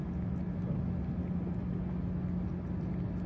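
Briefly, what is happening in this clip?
A steady low hum like a running engine or machine, with a thin, steady high-pitched whine over it and a few faint clicks.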